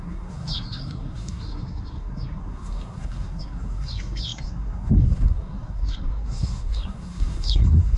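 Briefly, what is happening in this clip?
Birds calling in short, scattered calls.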